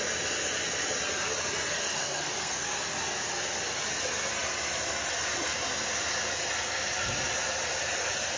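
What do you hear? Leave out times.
Steady hiss of steam pouring off a large stainless-steel steam vat, an even rushing noise with no change throughout.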